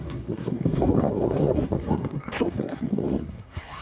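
Wind buffeting the camera microphone: a low, uneven rumble that rises and falls in gusts.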